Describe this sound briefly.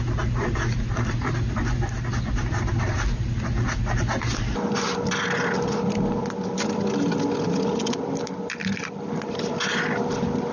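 Passion Planner highlighter markers being swatched and written with on planner paper.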